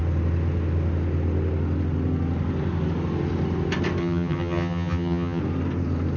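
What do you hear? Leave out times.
Caterpillar 312 hydraulic excavator's diesel engine running steadily as it digs, with a handful of sharp metallic clanks from the bucket and boom linkage.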